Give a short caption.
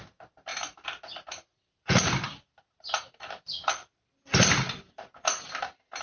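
A hand tool worked against a metal part in slow, regular strokes.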